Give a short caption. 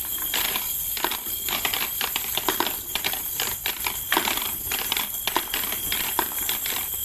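Plastic balls rolling and clattering down a plastic spiral ball-drop tower, a dense, continuous run of quick clicks and clacks as they drop from tier to tier and knock on the base, over a steady high hiss.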